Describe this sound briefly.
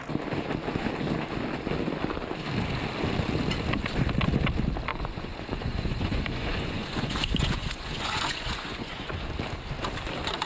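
Fat bike riding over snow and frozen lake ice: a continuous rough rush of wind on the action camera's microphone and fat tyres rolling on snow, with scattered crackles.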